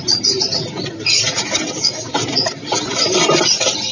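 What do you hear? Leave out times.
Small caged songbirds chirping and twittering over one another, high-pitched, with many short clicks and rustles from birds moving about in wooden-and-wire cages.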